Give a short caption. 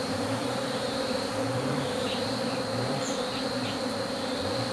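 A mass of honeybees buzzing in a steady drone as they are shaken from a sack into a smoked log hive to merge colonies.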